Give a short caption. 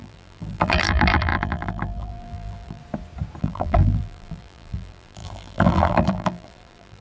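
Clattering and knocking as a landed striped bass, a fish lip grip and a wire Alabama rig of swimbaits are handled against a plastic kayak hull, in several short bursts with low thuds and small clicks between them.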